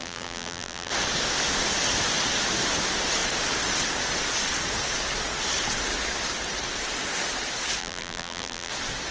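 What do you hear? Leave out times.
River rapids rushing and churning around an inflatable kayak, with water splashing against the boat now and then and wind noise on the microphone.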